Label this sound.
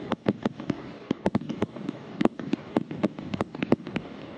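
firework cake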